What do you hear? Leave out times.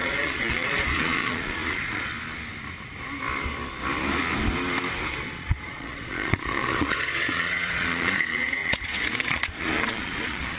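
Dirt bike engines revving hard at a race start, their pitch climbing and dropping through gear changes.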